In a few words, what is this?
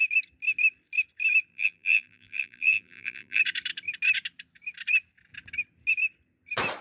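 duck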